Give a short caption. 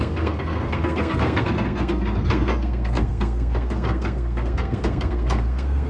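Caterpillar 320B hydraulic excavator's diesel engine running steadily while the bucket digs and scrapes through dry soil, with frequent knocks and clatters of the steel bucket and tumbling clods.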